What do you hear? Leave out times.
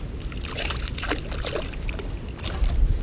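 Wind rumbling on the microphone and water moving against a kayak hull while a spinning reel is cranked.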